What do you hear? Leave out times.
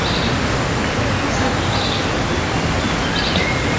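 Outdoor ambience: a steady background hiss with faint, short, high bird chirps scattered through it and a couple of faint clicks later on.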